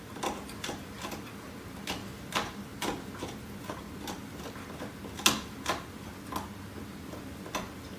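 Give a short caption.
Ceiling fan running.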